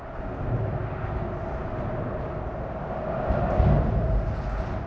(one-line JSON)
{"title": "berlin, bundesplatz: unter autobahnbrücke - the city, the country & me: under motorway bridge", "date": "2013-04-10 11:42:00", "description": "strange and unfriendly place: unlighted parking under motorway bridge, suburban train arrives at the station close to the bridge\nthe city, the country & me: april 10, 2013", "latitude": "52.48", "longitude": "13.33", "altitude": "43", "timezone": "Europe/Berlin"}